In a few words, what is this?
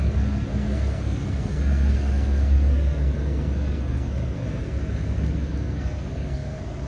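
car engine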